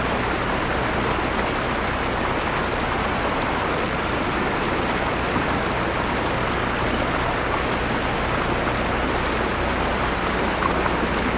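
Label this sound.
stream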